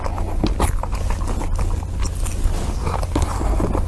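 Close-miked eating sounds: a person chewing a soft, creamy cake, with many small irregular wet mouth clicks. A metal spoon scoops from the tray.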